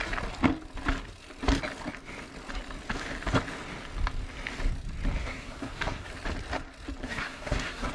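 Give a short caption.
Bicycle rattling and clicking over rough ground: many short irregular knocks and ticks, with a steady low hum and low rumbling underneath.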